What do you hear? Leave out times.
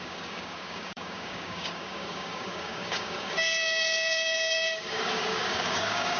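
Narrow-gauge diesel locomotive hauling passenger cars, running toward the listener.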